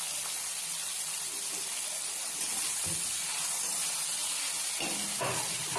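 Tomato pieces sizzling steadily in hot oil in a wok. In the second half there are a few knocks and scrapes of a steel spatula stirring them.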